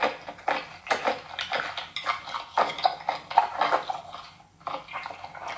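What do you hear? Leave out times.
Close-miked wet squelching and rapid sticky clicking of raw baby octopus being moved and pulled apart with chopsticks.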